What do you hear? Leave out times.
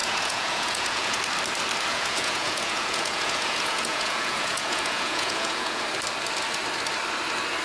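H0 scale model covered hopper wagons rolling past on the track: a steady hiss of metal wheels on the rails, with irregular sharp clicks at the rail joints.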